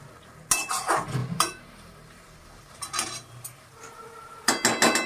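A metal spatula stirring a thick mixture of grated ash gourd and coconut in a metal kadai, clinking and scraping against the pan in several short bursts, each strike ringing briefly.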